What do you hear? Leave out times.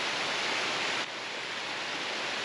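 The Gradašnica river rushing over rocks and small cascades, a loud, steady wash of water noise.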